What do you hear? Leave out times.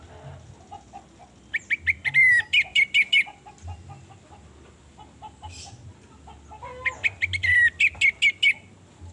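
Orange-headed thrush singing.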